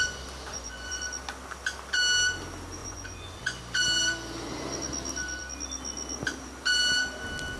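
Male club-winged manakin making its wing sound during its courtship display: it rubs specialized ridged wing feathers together to produce high-pitched, metallic, violin-like notes. Short ticks alternate with longer ringing tones a quarter second or so long at irregular intervals; the loudest are about two and a half and four seconds in.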